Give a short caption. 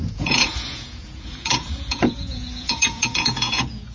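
Steel combination wrench clicking and clinking against a brass pipe fitting on a Velvet Drive marine transmission as the fitting is tightened: scattered sharp metallic clicks and clanks, a few ringing briefly.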